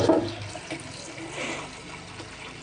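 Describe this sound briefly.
Tap water pouring into a large stainless steel stockpot of dry onion skins.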